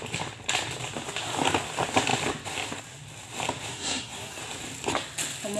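Plastic bags rustling and crinkling in an irregular run of crackles as hands rummage inside a woven plastic shopping bag and lift out a plastic bag of vegetables.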